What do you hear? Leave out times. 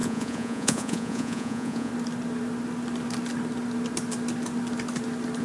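Typing on a keyboard: a dense, irregular run of quiet key clicks with a few louder strikes, over a steady low hum.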